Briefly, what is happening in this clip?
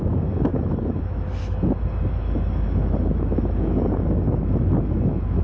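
Norfolk Southern diesel locomotives running as they slowly move a train of covered hoppers, with a steady low engine rumble. Wind buffets the microphone throughout.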